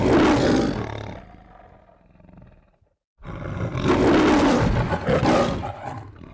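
Lion roaring twice, in the style of the MGM logo roar: a first roar that fades away over a couple of seconds, then a second, longer roar starting about three seconds in.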